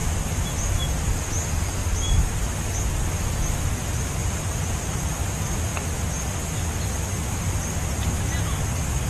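Outdoor ambience: a steady low rumble of wind on the microphone, with a high, thin chirping that repeats roughly twice a second. A single faint click about five and a half seconds in.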